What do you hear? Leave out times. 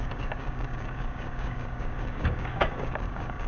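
Steady low motor rumble of a boat, with a faint, evenly pulsing hiss, and a few light knocks and clicks as a fishing rod is lifted from its holder and swept up to set the hook.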